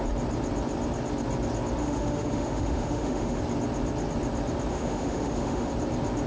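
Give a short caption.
A cricket chirping in a high, fast, even pulse that keeps on without a break, over a low steady hum.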